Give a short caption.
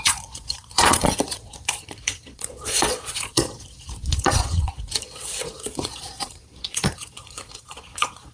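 Close-miked chewing of a mouthful of pork, kimchi and tofu from kimchi stew: wet, crunchy mouth sounds that come and go, with a few sharper clicks and knocks along the way.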